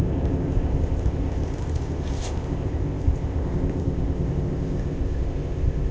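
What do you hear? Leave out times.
A car moving along a road: a steady, low rumble of road and engine noise.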